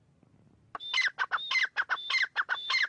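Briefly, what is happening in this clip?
Grey francolin calling.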